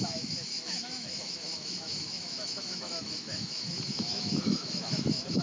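Steady, high-pitched chorus of insects shrilling, with a fine, fast pulse.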